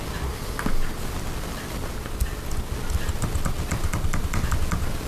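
A computer keyboard key tapped over and over: one light click about half a second in, then a fast run of light clicks for about three seconds.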